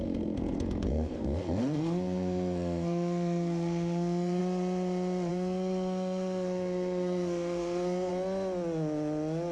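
Petrol chainsaw opened up to full throttle about two seconds in and cutting through a sycamore log. The engine note holds steady and high, then dips and wavers near the end as the chain takes more load in the cut.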